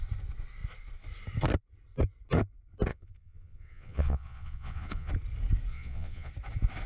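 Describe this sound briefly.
Wind rumbling on the microphone, with the clinks and clicks of climbing gear, carabiners and cams on the rack, as protection is placed in the crack.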